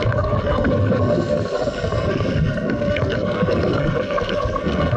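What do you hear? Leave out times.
Heard underwater: water rushing and bubbling under the steady drone of a boat motor.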